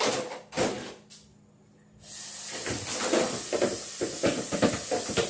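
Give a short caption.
A few knocks and clatters.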